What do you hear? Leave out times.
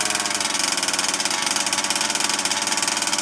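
Small two-stroke gas engine of a large-scale RC car, choke off, making several short sputtering start attempts.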